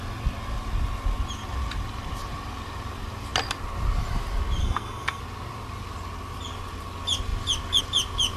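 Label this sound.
handling noise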